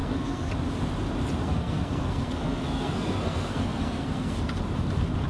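A motor vehicle driving along, its engine and road noise a steady low rumble.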